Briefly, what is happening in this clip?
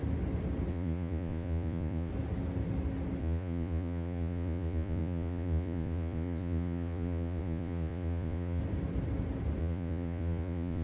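A steady machine drone with a low, unchanging hum.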